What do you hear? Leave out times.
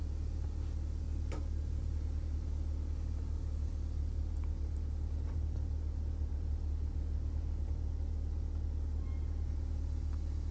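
Steady low rumble of a car heard from inside the cabin, its engine running.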